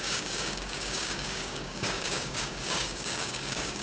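Plastic packaging rustling and crinkling: a poly mailer bag being opened and clothes in clear plastic bags pulled out, with irregular sharp crackles throughout.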